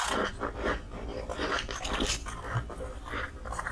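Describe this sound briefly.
Person biting and chewing hard, milky flower-shaped ice blocks.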